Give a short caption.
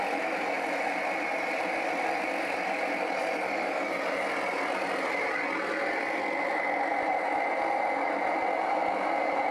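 Gas burner of a homemade mini melting furnace running steadily: a loud, even rush of flame.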